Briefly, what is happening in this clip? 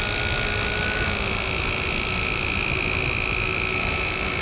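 Multirotor camera drone's motors and propellers whining steadily, several tones held together.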